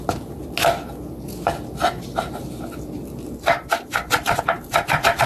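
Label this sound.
knife chopping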